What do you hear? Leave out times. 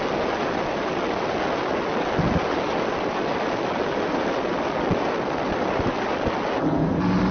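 Motorboat underway: a loud, steady rush of wind and water over the running motor.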